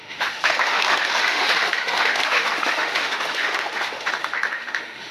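Audience applauding: a burst of clapping that starts about half a second in, holds steady, then thins out and dies away near the end.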